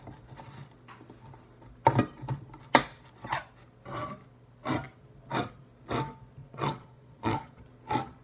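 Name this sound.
can opener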